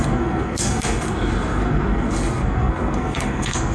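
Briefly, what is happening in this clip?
Clear plastic carrier film being slowly peeled off flocked heat transfer vinyl on a T-shirt.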